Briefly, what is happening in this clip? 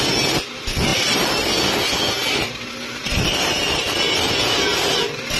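Electric angle grinder grinding protruding bits off a van's steel floor, its disc screeching against the metal in repeated passes with several short breaks as it is lifted off.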